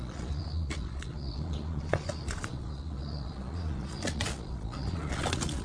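Large dog on a leash moving about on wet asphalt: scattered light clicks and taps from its claws and collar hardware over a low outdoor rumble.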